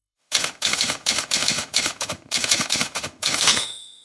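Typewriter keys clacking in a quick run of about fifteen strikes, four or five a second, ending with a short bell-like ding.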